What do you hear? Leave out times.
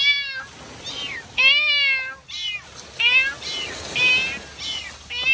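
A cat meowing over and over, about a dozen short calls, sometimes two in quick succession, each rising and falling in pitch.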